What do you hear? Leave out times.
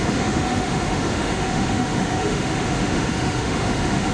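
Steady cabin noise inside a Boeing 767 on descent: the rush of its Rolls-Royce RB211 jet engines and airflow over the fuselage, with a faint steady whine.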